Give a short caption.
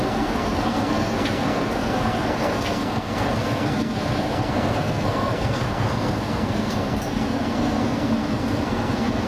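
Tatra T4D tram running along the track, heard from inside the driver's cab: a steady rumble of wheels on rail.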